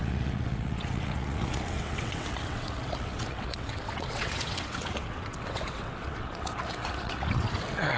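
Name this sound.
engine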